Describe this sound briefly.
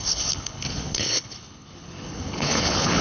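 A cricket kit bag being zipped shut and handled: rasping runs of the zip and rustling fabric.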